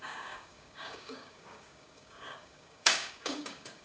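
Soft breaths and mouth noises, then a sharp slap about three seconds in followed by a few lighter taps: a signer's hands striking together as she signs.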